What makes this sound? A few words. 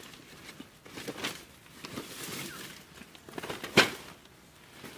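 tarp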